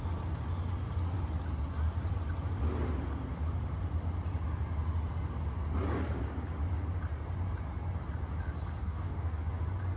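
Monster truck engines running in an arena, a loud steady low rumble that swells briefly about two and a half seconds in and again about five and a half seconds in.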